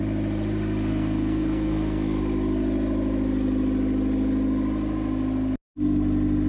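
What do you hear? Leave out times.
A car's warning chime beeps a few times.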